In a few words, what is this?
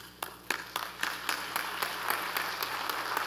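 applause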